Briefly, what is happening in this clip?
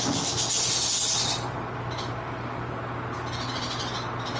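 A glass pot lid on a steaming pot.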